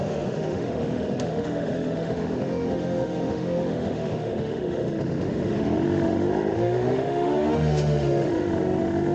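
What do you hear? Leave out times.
Small engine of a moped or motorised bike running under way.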